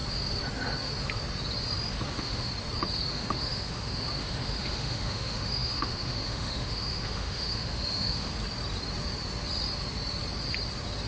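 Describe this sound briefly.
A steady chorus of insects trilling, an evenly pulsing high-pitched sound, over a low background rumble.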